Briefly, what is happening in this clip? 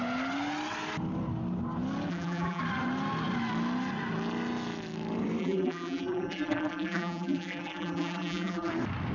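Drift cars' engines revving hard, pitch rising and falling as they hold slides, over the hiss and squeal of spinning, skidding tyres.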